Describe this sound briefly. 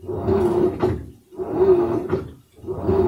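Samsung front-loading washing machine in its wash cycle.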